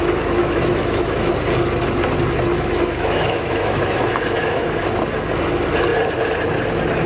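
LM832 electric commercial meat grinder running under load, its motor and feed screw forcing meat through the cutting plate: a steady hum.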